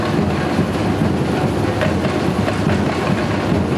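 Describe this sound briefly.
Samba bateria playing a steady rhythm: surdo bass drums and smaller drums under the rattle of metal ganzá shakers.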